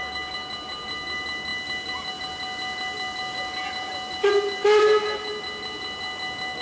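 Level-crossing warning bell ringing steadily. About four seconds in, the approaching train sounds two short signal blasts, the second a little longer.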